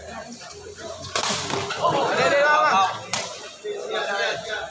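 Sharp smacks of a sepak takraw ball being kicked, a few times about two seconds apart, with loud shouts from voices in between.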